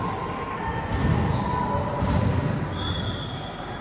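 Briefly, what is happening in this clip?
Echoing indoor game sounds on a wooden sports-hall court: a ball thudding on the floor, a few high drawn-out squeaks and players' voices in the background.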